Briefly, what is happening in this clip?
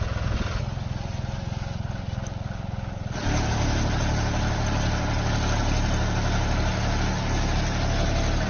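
A John Deere 5310 tractor's three-cylinder diesel engine running under load as it works through loose river sand.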